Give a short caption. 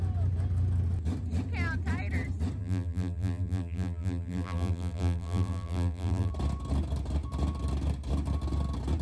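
Low rumble of a vehicle engine running, with voices in the background.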